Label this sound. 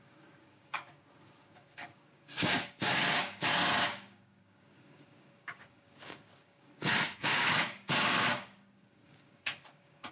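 impact wrench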